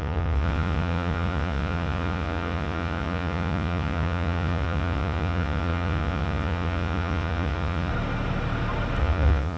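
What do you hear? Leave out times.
An engine running steadily: a constant whine over a low hum.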